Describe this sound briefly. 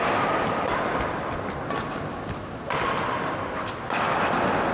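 Badminton rally.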